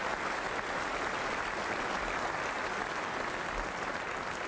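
Crowd of spectators applauding steadily.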